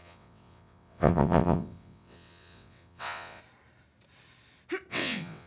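A quick run of about five loud knocks on a door within half a second. A woman's breathy exhale follows, and near the end comes a short voiced groan that falls in pitch.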